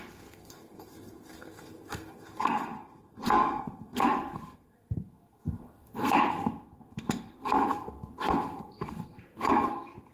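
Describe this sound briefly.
Kitchen knife cutting peeled potatoes on a wooden chopping board.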